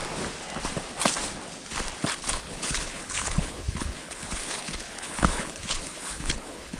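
Hiker's footsteps on a dry dirt trail covered with fallen leaves and pine needles, a steady walking pace of about two steps a second, each step a crunch of leaves and grit.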